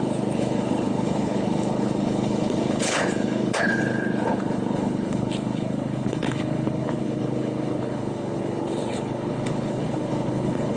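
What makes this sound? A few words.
cricket bat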